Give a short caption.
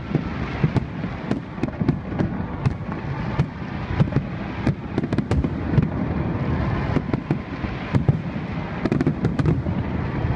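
Fireworks display: aerial shells bursting in quick succession, many sharp bangs overlapping on a continuous low rumble.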